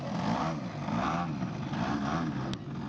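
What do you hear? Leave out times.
A Hangar 9 Extra 300 model aerobatic plane's DA 120cc twin-cylinder two-stroke petrol engine and propeller, growing louder as the plane comes in low. Its pitch rises and falls again and again with throttle bursts.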